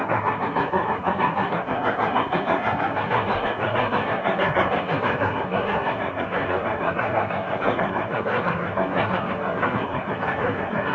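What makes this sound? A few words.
train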